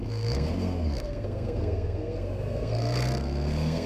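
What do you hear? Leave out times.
Audi Sport Quattro S1 rally car's turbocharged five-cylinder engine, heard from inside the cabin.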